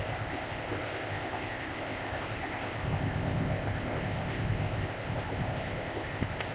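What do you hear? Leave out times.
Shallow creek water running and rippling over a riffle, with a low uneven rumble underneath.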